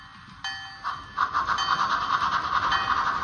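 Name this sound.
model train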